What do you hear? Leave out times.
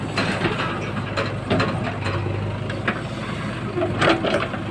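Diesel engine of a JCB 3DX backhoe loader running steadily under load, with the tractor idling alongside. Metal clanks and rattles come from the digging bucket and boom as soil is scooped and dumped into the trolley.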